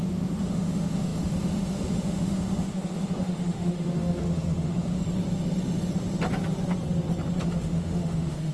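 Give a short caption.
Log truck's diesel engine running steadily, powering the hydraulic log loader as its grapple boom swings over the logs.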